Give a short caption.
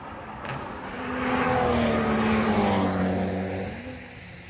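A car passing by at speed on the race track.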